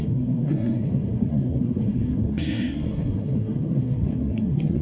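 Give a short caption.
Steel ladle stirring onions, garlic and green chillies frying in ghee in a steel kadai.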